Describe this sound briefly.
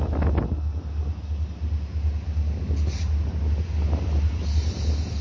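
Freight train rolling across a steel girder railway bridge just overhead: a steady, deep rumble with a few sharp clanks and a short high hiss.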